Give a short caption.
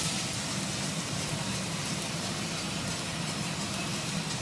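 10 kg gas-fired drum coffee roaster running steadily, its drum tumbling the beans with scattered faint clicks.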